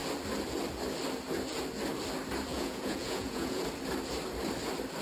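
Rinse water sloshing and churning inside the Camco 41545 cassette toilet's plastic waste tank as the tank is shaken hard back and forth, a continuous run of rapid splashing strokes. This is the rinse stage of emptying the tank, where the shaking breaks loose residue stuck to the tank walls.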